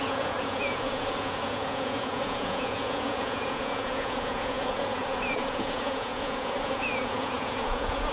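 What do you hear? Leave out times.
A honeybee colony in an opened hive buzzing steadily, the dense low hum of many wings.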